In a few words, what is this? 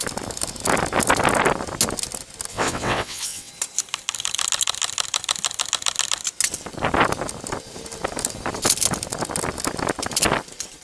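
ratchet wrench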